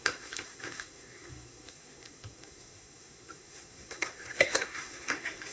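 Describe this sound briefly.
Handling noises as a smartphone and its plastic accessories are unboxed on a table: short rustles and scrapes, a few sharp clicks and a couple of dull knocks, coming in scattered bunches with quiet gaps between them.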